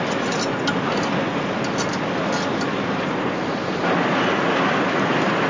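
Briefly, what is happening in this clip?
Steady hum of an engine assembly line with light metallic clinks as bolts are set by hand into an aluminium camshaft cover.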